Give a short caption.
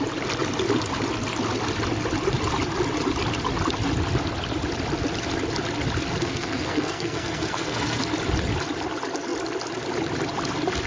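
Water lapping and trickling along the hull of a moving kayak, a steady wash of small splashes.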